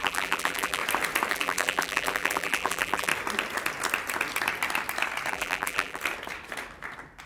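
Audience applauding at the end of a lecture: dense clapping that starts at once, holds steady for about six seconds, then thins out and stops.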